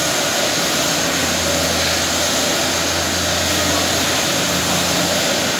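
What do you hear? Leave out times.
Steady background hiss and hum of the cattle shed.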